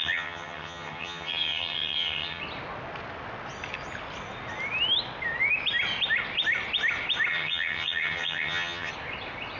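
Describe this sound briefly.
A songbird singing a repeated phrase.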